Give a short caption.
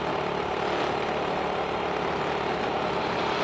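Steady buzzing drone of a JJRC X11 quadcopter's motors and propellers in flight, one unchanging hum under a rush of air noise.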